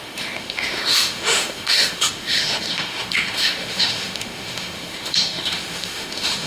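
Pieces of ice bitten and chewed, crunching and cracking at irregular intervals, with one sharp crack louder than the rest about five seconds in.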